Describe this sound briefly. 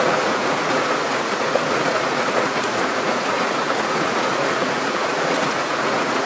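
Heavy rain falling steadily on shallow wetland water, an even hiss with no let-up.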